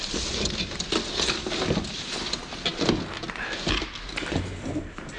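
Rustling, scraping and crackling of people scrambling through brush and debris, with dull thuds of footsteps and handling noise.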